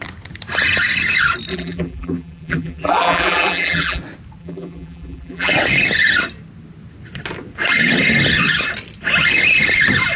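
Spinning reel's drag giving line in about five bursts of a second or so each as a hooked fish pulls against the bent rod.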